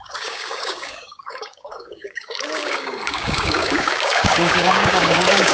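Shallow seawater sloshing and trickling around wading legs, faint at first and growing louder through the second half.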